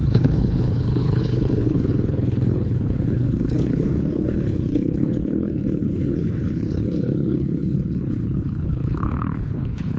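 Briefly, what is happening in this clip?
Motorcycle engine running again after a repair to its ignition wiring.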